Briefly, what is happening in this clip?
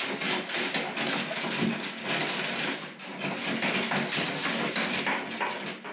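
Cable-draw rods being pushed and jiggled through a plasterboard ceiling void: continuous scraping and rustling with many small knocks and clicks as the rods rub the board and joists.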